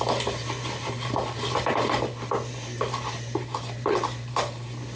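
A utensil stirring and scraping a thick, sticky flour-and-water paste in a plastic party cup, with irregular taps and clicks against the cup's sides, the loudest a little past four seconds in. A steady low hum runs underneath.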